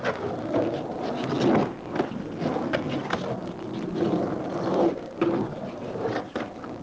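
Skateboard wheels rolling over the rough concrete of an empty swimming pool, a steady rumble broken by scattered clacks and knocks of the board.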